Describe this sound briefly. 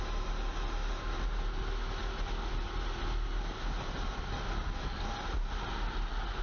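Racing kart engine running hard, heard from the kart itself, its pitch rising and falling with the throttle through the corners, over a steady low rumble.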